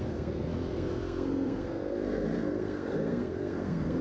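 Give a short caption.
Dirt bike engine revving up and down with the throttle while riding over rough trail, with clatter from the bike.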